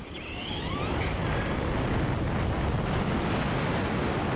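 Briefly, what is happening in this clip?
Traxxas RC truck driving fast on asphalt, heard from a camera mounted on it: a steady rumble of tyre and wind noise, with the motor's whine rising in pitch again and again as the throttle is applied.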